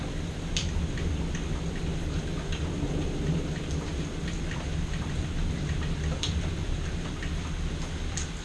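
Steady rain during a thunderstorm, with a low continuous rumble of thunder underneath and a few sharp ticks of drops hitting something close by.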